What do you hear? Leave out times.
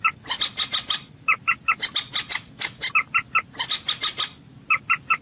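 Common moorhen calling: short, sharp notes repeated in quick runs of several.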